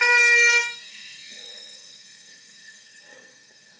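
A bagpipe chanter sounding one short, loud, reedy note of about half a second just after the start, then only faint room sound.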